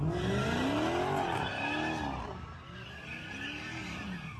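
A car doing donuts or a burnout: its engine revs up and falls back several times, and the tyres squeal and skid on the pavement throughout. The first rev, about half a second in, is the loudest.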